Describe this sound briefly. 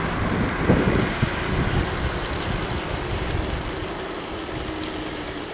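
A car passing close alongside.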